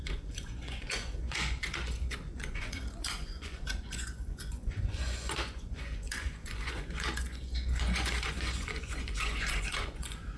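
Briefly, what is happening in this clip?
Irregular light clicks and taps of snail shells and a small metal fork being handled over an aluminium foil tray as cooked escargots are picked out of their shells.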